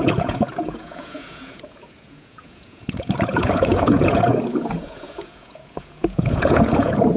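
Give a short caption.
Scuba breathing heard underwater.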